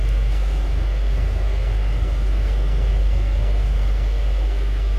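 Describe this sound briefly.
1980s Hitachi lift.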